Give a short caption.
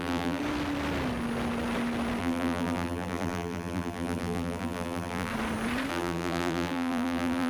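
Quadcopter's electric motors and propellers buzzing steadily, heard from the camera mounted on the craft, over a rushing noise. The buzz rises briefly in pitch a few times as the throttle changes.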